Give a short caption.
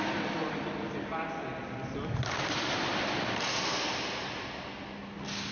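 Training swords built like the 1796 pattern heavy cavalry sword knocking together in sparring.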